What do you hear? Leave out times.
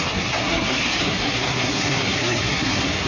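Backhoe loader's diesel engine working hard alongside a tractor engine as the loader pushes a stuck tractor and trolley.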